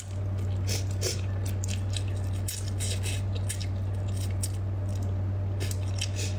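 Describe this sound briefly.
Close-miked wet mouth sounds of someone eating braised fish in chilli sauce: squishy chewing, lip smacks and short wet clicks, over a steady low hum.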